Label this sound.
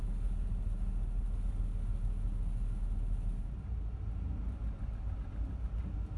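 boat engine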